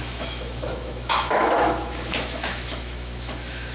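A few light clinks and knocks of hand tools and metal parts being handled on a workbench, the loudest cluster about one and a half seconds in.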